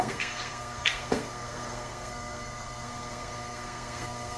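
Steady electrical hum with several steady tones, and two faint clicks about a second in.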